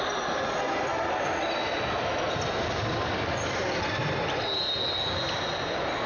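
Basketball bouncing on a hardwood gym floor, with voices echoing in the large hall.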